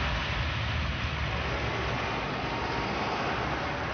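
Steady motor vehicle noise: an engine running, with a low rumble under a broad, even hiss.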